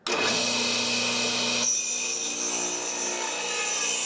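Radial arm saw with a thin fret-slotting blade running and cutting the nut slot across an ebony guitar fretboard. It starts suddenly just after the start and turns hissier about halfway through as the cut goes on.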